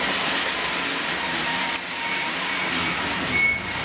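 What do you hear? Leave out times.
Freight train of hopper cars rolling past on a tight curve: a steady rumble and clatter of wheels on rail.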